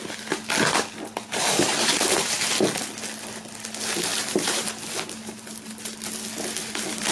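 Clear plastic shrink-wrap being peeled off a flat box, crinkling and crackling in irregular snaps.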